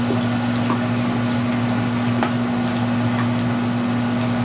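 A few faint, sparse clicks of a metal spoon in a plastic food tub while eating, over a steady low hum.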